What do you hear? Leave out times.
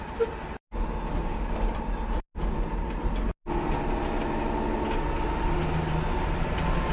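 MSRTC bus engine and road noise running steadily, with a faint steady whine over the hum.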